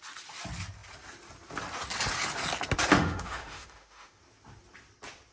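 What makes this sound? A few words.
scraping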